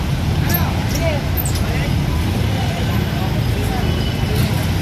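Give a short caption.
Busy street traffic running steadily.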